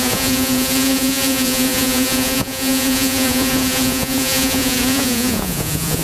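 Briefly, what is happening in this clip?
Small FPV hexacopter's electric motors and propellers droning at a steady pitch over heavy rushing prop-wash noise, heard from the craft's onboard camera.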